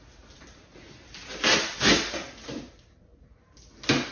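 A cardboard shipping box being cut open, with a blade drawn through the packing tape and the cardboard scraping and rustling in a few short bursts. The loudest bursts come about two seconds in, then a sharp snap of cardboard about four seconds in.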